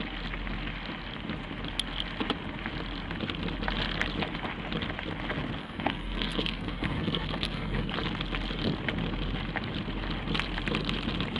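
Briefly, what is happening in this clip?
Mountain bike riding over a rocky dirt trail, heard through a camera mounted on the handlebars: a steady rush of tyre and trail noise with frequent small clicks and rattles from the bike.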